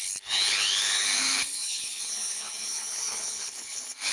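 Handheld rotary tool with a small cutting disc spinning at high speed and cutting into a phone's circuit board: a high whine that wavers in pitch, with brief breaks about half a second in and near the end.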